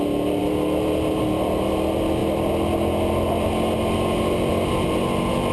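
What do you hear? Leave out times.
International Harvester Scout II's engine pulling hard down a straight.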